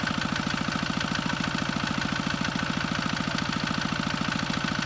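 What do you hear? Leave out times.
Kubota two-wheel walking tractor's single-cylinder diesel engine running with a fast, even knock.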